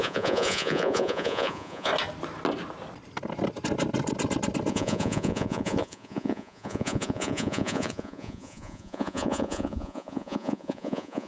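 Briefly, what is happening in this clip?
A ratchet wrench with a 10 mm socket clicking in quick, even runs as the bolts holding the headlight assembly are loosened, with metallic knocks and handling clatter in between.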